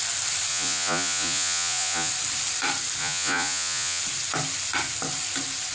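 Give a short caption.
Chopped onions and garlic sizzling in oil in a nonstick kadai while a steel spoon stirs them, scraping and clicking against the pan at irregular intervals.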